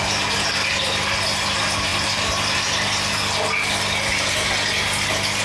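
Steady background hiss with a low electrical hum underneath, the recording's noise floor left after the voice-over ends.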